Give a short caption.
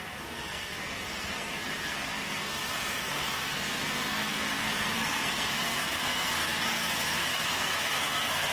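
Ginaf multi-axle dump truck's diesel engine running as the truck drives through mud.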